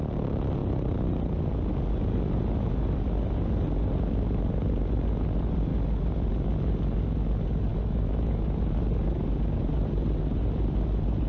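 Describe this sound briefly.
Twin Pratt & Whitney R-985 Wasp Junior radial engines of a Lockheed Electra 10A running steadily with propellers turning, a loud, deep rumble.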